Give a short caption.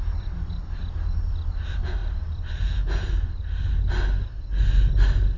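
Horror film soundtrack: a low steady rumble under a faint, high, rapid pulsing.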